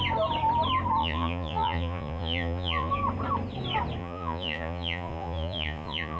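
Chickens calling: a steady run of short, high, falling peeps, about three a second, over lower wavering clucks, with a low hum underneath.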